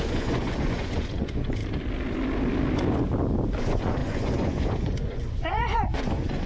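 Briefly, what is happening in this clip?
Wind buffeting the camera microphone as a mountain bike rolls fast down a dirt singletrack, a continuous low rumble broken by frequent knocks and rattles of the bike over bumps.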